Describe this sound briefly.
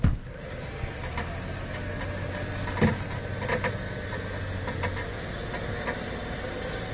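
Jeep Wrangler's engine running in a mud hole, its pitch rising and falling as the throttle is worked.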